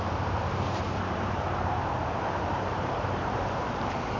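Steady outdoor background noise: a continuous low rumble with a hiss over it, unchanging throughout.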